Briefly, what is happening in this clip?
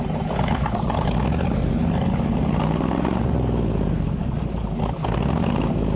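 BRDM-2 armoured car's engine running and being revved up and down while the vehicle sits stuck on its belly.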